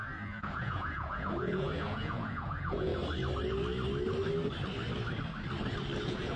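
Fast yelping siren of a pursuing police motorcycle, its pitch sweeping rapidly up and down, over the bike's engine revving and rising in pitch from about one and a half seconds in.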